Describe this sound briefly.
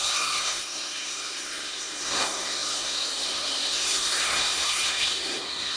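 A vertical panel saw's spinning circular blade cutting through a sheet of plywood, a loud, continuous sawing noise.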